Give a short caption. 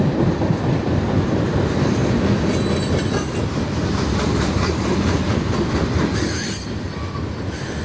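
Freight cars rolling past in a steady run of wheel-on-rail rumble and clatter.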